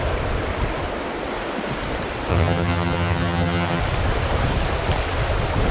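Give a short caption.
Steady rush of river water.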